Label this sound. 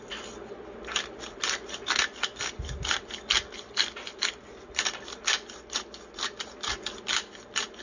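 pepper grinder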